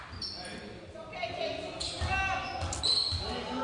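A basketball bouncing on a gym's hardwood floor, with voices calling out and the big hall's echo. A couple of short high squeaks can be heard over it.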